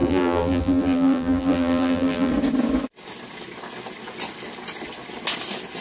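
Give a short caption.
Cooking sounds over several short cuts.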